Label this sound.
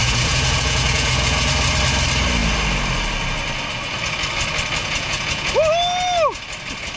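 winch engine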